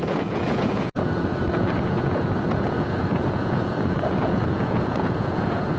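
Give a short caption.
Wind noise buffeting the microphone of a moving motorcycle, with the bike's engine and tyre noise blended in underneath.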